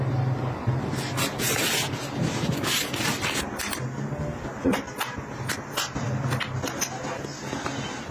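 Fabric drawstring pouch rustling and small makeup cases being handled, with irregular sharp clicks and taps as the cases knock together.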